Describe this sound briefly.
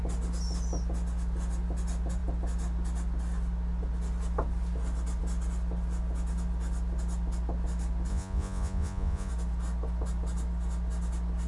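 Marker pen writing on large paper sheets fixed to a wall: a steady run of short scratchy strokes with a few sharper taps, over a steady low hum.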